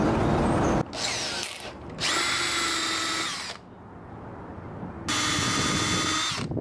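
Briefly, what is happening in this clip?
Power drill spinning a square wooden stick through a plane-blade dowel jig, the blade shaving it round.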